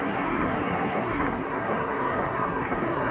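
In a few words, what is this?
waterfall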